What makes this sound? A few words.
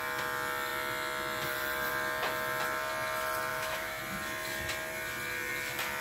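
hair clippers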